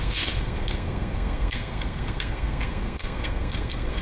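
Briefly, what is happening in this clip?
Irregular clicks and light taps of 3D-printed plastic laptop case parts being handled and turned over.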